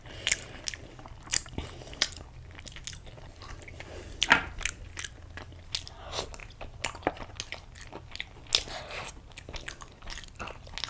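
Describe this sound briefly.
Close-miked chewing and biting of meat and rice eaten by hand, with a steady stream of sharp mouth clicks and a few louder ones.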